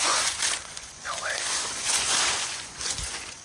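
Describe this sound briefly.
Footsteps and rustling on a dry leaf-litter path through bamboo and chain-link fencing.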